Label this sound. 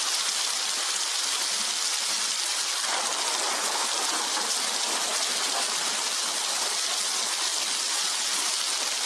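rain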